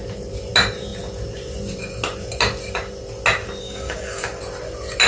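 Small steel bowl clinking and knocking against the counter as date-sweet mixture is pressed into it and worked out by hand: about six sharp clinks, the loudest near the end, over a faint steady hum.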